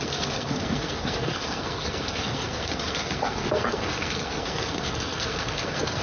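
A flock of sheep feeding and shuffling on bare ground: a faint, steady patter and rustle of hooves and mouths, with a short call about three and a half seconds in and another near the end.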